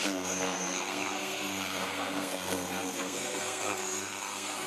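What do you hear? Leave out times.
Align T-Rex 500X electric RC helicopter in flight, its rotor blades whirring and its motor whining, the pitch rising and falling continually as it manoeuvres.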